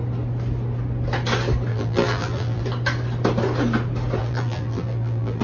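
Kitchen utensils and measuring spoons clinking and clattering on a countertop, a quick run of light knocks over a steady low hum.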